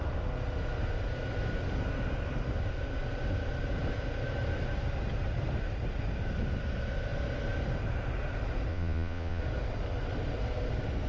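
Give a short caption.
Kawasaki Ninja 250's parallel-twin engine heard on the move, its pitch falling and rising with throttle and gear changes, under heavy wind rush on the microphone.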